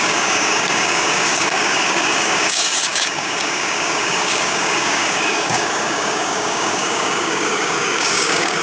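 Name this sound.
gas stove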